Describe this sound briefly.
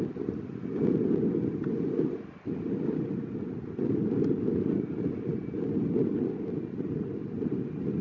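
Wind buffeting the microphone.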